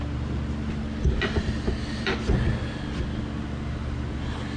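A few light metallic clicks and taps from a piston ring and tools being handled at a bare 12-valve Cummins engine block, over a steady low hum.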